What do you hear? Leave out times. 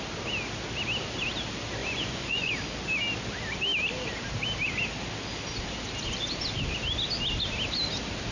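Birds chirping and singing in short, repeated phrases over a steady outdoor hiss of wind and rustling foliage.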